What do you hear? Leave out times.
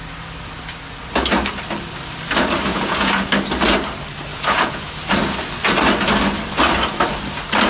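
Heavy earthmoving machinery at work: dense runs of metallic clanks and knocks over a steady low engine drone.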